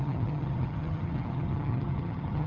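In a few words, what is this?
feed mixer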